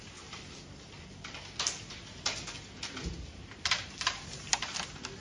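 Carrom shot: the striker flicked into the carrom men, giving a quick cluster of sharp clicks from about three and a half seconds in as the pieces knock against each other and the board's wooden frame. A few single clicks and a dull thump come just before it.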